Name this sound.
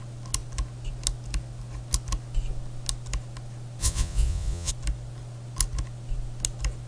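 keyboard switch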